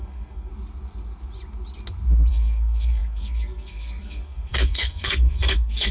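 Downy peregrine falcon chicks food-begging: faint scattered high peeps, then about two-thirds of the way in a run of loud, shrill calls about four a second as the adult feeds them. A steady low rumble lies underneath.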